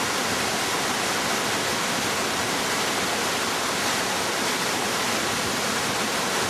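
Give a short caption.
Nisqually River in flood: fast floodwater rushing in a loud, steady roar of noise that does not change.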